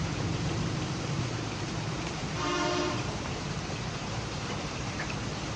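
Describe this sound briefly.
Steady rush of agitated water in a koi holding tank, its surface churned by aeration and crowding fish.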